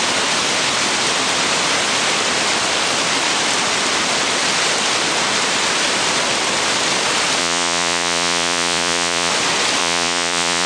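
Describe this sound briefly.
Whitewater rapids pouring over and around large boulders: a steady, loud rush of water that does not let up.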